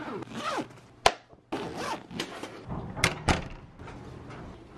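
Luggage and door handling: a zipper run, sharp clicks and thunks from a suitcase, then a hotel room door's lever handle and latch clicking, with two knocks a little after two and a half seconds in.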